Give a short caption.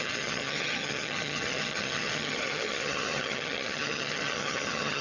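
Oxy-fuel gas cutting torch flame hissing steadily against a seized screw in a concrete railway sleeper.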